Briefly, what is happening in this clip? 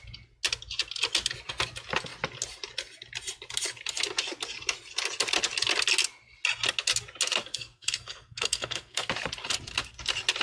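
Screws being unscrewed by hand with a screwdriver from the stand mount of an all-in-one computer: a run of small, irregular clicks and ticks in short spells, with brief pauses.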